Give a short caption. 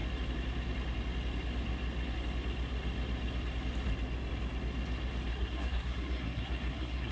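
Hydraulic excavator's diesel engine running steadily beside the log car, a low even drone with a fast regular pulse.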